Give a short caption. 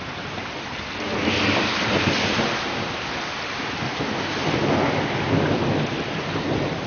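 Thunderstorm at night: rain falling steadily, with thunder rolling.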